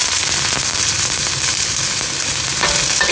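Bamboo-shoot strips sizzling in hot pork lard and garlic in a wok, a steady hiss full of sharp crackles, just after being added. Near the end a metal spatula clinks against the wok as stirring begins.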